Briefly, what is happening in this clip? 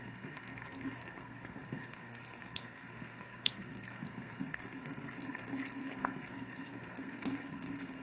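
Thin stream of tap water running faintly from a bathroom faucet into a sink, with frequent small irregular ticks and splashes as a Bengal cat laps at the stream with its tongue.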